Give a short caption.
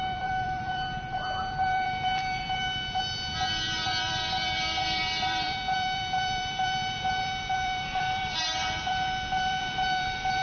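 Railway level crossing warning bell ringing continuously in a steady pulsing pattern, over a low rumble of wind and traffic.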